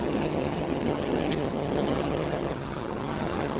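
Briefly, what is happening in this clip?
Ocean surf washing against the rocks of a jetty, a steady wash of water noise with wind buffeting the microphone.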